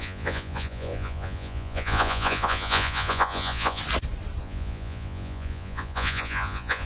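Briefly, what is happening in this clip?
Close-up handling of small household items: rustling, light rubbing and scraping, with many small clicks and taps.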